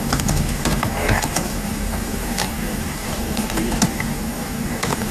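Typing on a computer keyboard: irregular separate key clicks over a steady low hum. The sound drops out for an instant just before the end.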